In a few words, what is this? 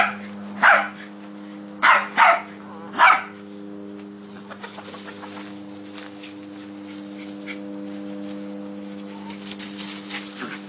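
dog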